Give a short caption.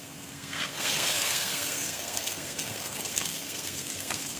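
Egg paratha frying in oil on a flat iron tawa, the oil sizzling and crackling steadily.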